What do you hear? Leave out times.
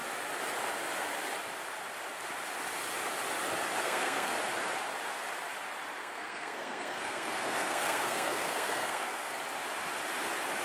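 Sea waves breaking on a pebble shore.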